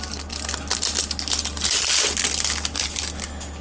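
Plastic foil wrapper of a Panini Select basketball card pack crinkling and tearing as it is opened and the cards handled, with short rustles and clicks and a louder crinkle about two seconds in.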